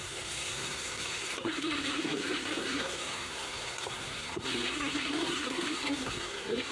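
Sauce poured into a hot steel wok, sizzling and bubbling as it hits the metal. Two sharp clinks come about one and four seconds in.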